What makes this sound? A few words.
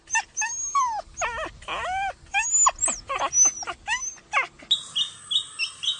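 chick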